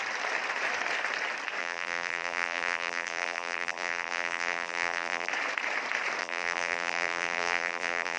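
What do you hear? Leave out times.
A large theatre audience clapping together in a long standing ovation.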